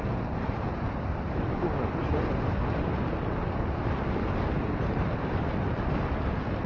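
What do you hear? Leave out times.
Steady rush of wind buffeting the microphone on the open upper deck of the CabriO cable car as it travels down, an even noise without let-up.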